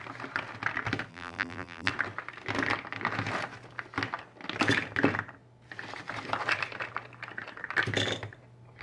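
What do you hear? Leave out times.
Injection-moulded polypropylene modules with brass push-fit fittings clattering and knocking against each other as they are set down and shuffled by hand on cardboard, in repeated bursts of sharp clicks.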